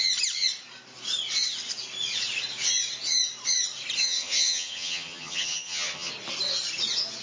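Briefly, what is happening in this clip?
A flock of budgerigars chattering: a dense, unbroken run of short high chirps and warbles, with wings flapping now and then.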